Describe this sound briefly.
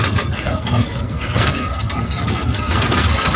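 Inside a moving bus: a steady low rumble from the engine and road, with frequent rattling and clattering from the bus's fittings and a faint steady whine.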